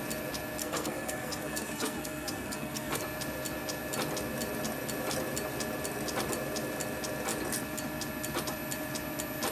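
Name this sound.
lathe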